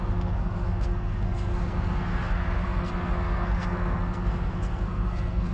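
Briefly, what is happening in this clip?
Road and engine noise heard from inside a moving vehicle.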